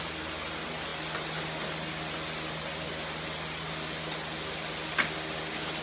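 Steady mechanical room hum, with a single sharp smack about four and a half seconds in from a gloved strike landing during sparring, and a fainter tap a second before it.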